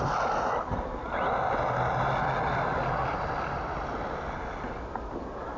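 WLtoys A929 RC truck running across snow in two bursts of throttle, the second longer and slowly fading as the truck drives away.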